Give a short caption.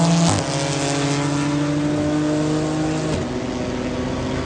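Racing car engines running on the circuit, a sustained engine note throughout.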